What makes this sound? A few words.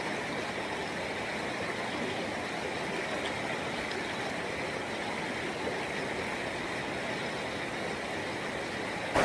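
river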